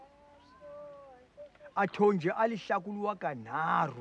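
An elderly man speaking in an African language, loud from about two seconds in. Before that comes a faint, wavering drawn-out tone.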